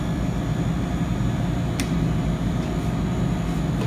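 Steady low drone of commercial kitchen machinery and ventilation, with one sharp click about two seconds in.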